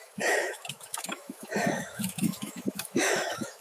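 A cyclist breathing hard and out of breath, three heavy breaths roughly a second and a half apart. Under them the bicycle rattles and clicks continually.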